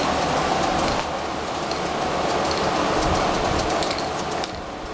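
Aerosol spray can hissing steadily as primer is sprayed in a heavier coat. The hiss eases briefly near the end between passes.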